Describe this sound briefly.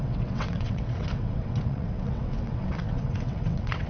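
Small plastic soup-powder sachet crinkling in scattered crackles as it is worked at to tear it open, over a low steady hum.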